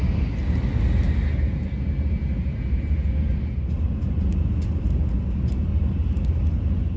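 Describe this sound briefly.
Shinkansen train noise.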